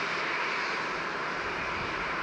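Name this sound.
jet engine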